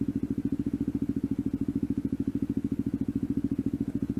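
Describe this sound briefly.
Dirt bike's single-cylinder engine idling steadily, with an even fast pulse and no revving.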